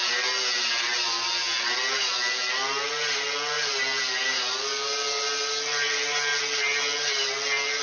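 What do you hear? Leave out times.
Electric angle grinder with a wire wheel brushing rust and weld off a nut welded into a steel fender arch. Its motor runs with a steady whine over a bright scratchy hiss, the pitch wavering a little as the wheel is pressed against the metal.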